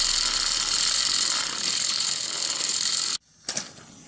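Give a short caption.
Small electric motors and plastic gearboxes of two battery-powered toy trains whirring hard as the engines push head-to-head against each other, stalled under load.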